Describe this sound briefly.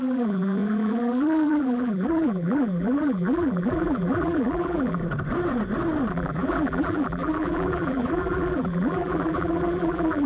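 Kyosho Inferno NEO 3.0 1/8-scale buggy's .21 nitro engine revving up and down as the throttle is worked, heard from on board, running rich.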